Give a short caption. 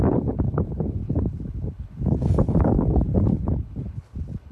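Two gusts of wind buffeting the microphone.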